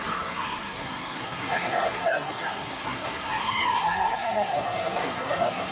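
Shallow rocky stream running steadily over stones, with voices calling over the water; about three and a half seconds in, one long call falls in pitch.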